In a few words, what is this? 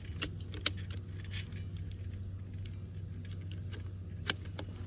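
rifle bolt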